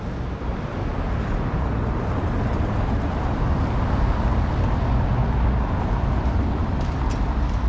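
City street traffic: a steady low rumble of cars passing, swelling in the middle as a vehicle goes by.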